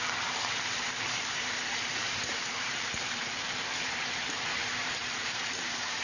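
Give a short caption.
Chicken pieces and shredded ginger sizzling steadily in hot oil in a stainless steel pan, with a few sharp clicks of the stirring utensil against the pan.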